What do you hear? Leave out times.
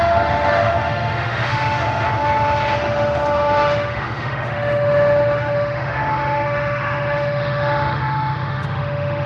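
Freight train passing behind several diesel locomotives, including a Canadian National EMD SD70ACe: a steady low engine drone with a few steady whining tones.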